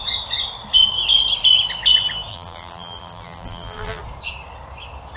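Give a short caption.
Outdoor birdsong.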